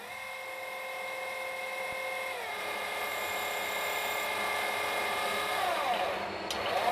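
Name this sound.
CNC lathe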